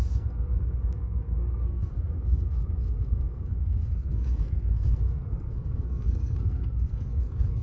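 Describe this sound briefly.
Pickup truck cab interior while driving slowly on a dirt road: a continuous low rumble of engine and tyres, with scattered clicks and rattles.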